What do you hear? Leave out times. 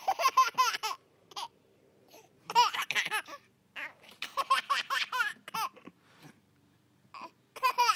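A baby giggling in repeated bursts of laughter with short pauses between them.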